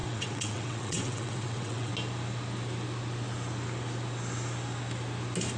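Hand wire stripper clicking as it bites and pulls insulation off refrigerator start-kit wires: about five short sharp clicks, spread out, the last near the end. A steady low hum runs underneath.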